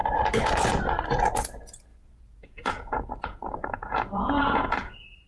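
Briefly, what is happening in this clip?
Small rough opal stones clicking and scraping against one another and a plastic tub as they are handled, in irregular clusters of sharp clicks.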